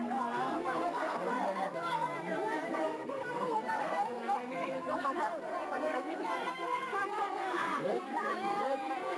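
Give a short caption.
Crowd chatter: many people talking over one another at once, steady throughout.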